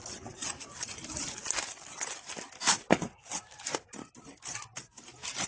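Thin plastic kit packaging crackling and rustling as bagged plastic runners are cut open and unwrapped, with a dense run of irregular crinkles and clicks, loudest a little after the middle.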